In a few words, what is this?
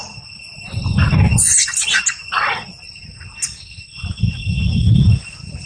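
monkey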